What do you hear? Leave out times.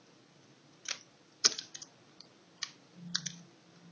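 About half a dozen faint, irregularly spaced snips of small scissors cutting out a small piece of fusible-backed fabric.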